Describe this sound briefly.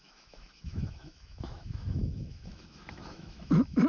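Cicadas buzzing steadily in a high, fine-pulsed drone, with gusts of wind rumbling on the microphone.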